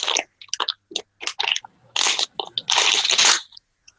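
A series of irregular crunching and rustling noises close to a microphone, in short uneven bursts, with the longest and loudest a little before the end.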